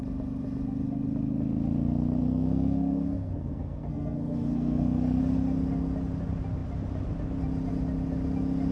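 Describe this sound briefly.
Yamaha Ténéré 700's 689 cc parallel-twin engine under way.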